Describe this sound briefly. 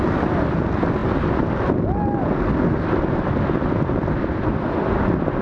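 Wind buffeting the body-mounted camera's microphone during a tandem parachute descent under an open canopy: a loud, steady rushing rumble.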